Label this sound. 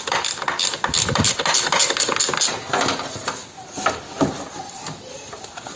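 ratchet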